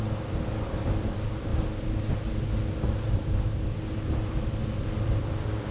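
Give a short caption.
Passenger launch's motor running steadily under way, a constant hum with rushing wind and water noise on board.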